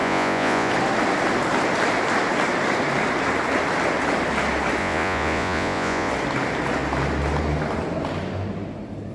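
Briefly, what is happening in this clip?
A crowd applauding.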